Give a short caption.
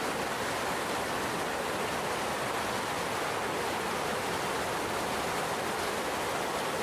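A swollen river in flood rushing past in a steady, unbroken wash of water; the river is normally a slow-moving stream.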